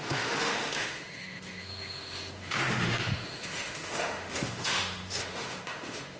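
Handling noise on a worktable: a coil of steel wire rustling and tools being moved and set down, with a few knocks and scrapes, the loudest about two and a half seconds in and a sharp one about four and a half seconds in.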